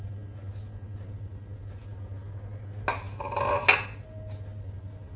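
A ceramic plate being set down on a kitchen counter: a brief clatter about three seconds in, ending in one sharp clink. A steady low hum runs underneath.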